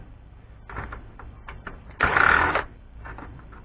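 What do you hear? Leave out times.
Cordless drill run in four short bursts, backing screws out of a DVD player's metal case during scrapping, with small clicks and knocks of parts being handled in between.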